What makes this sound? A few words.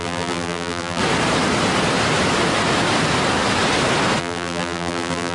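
waterfall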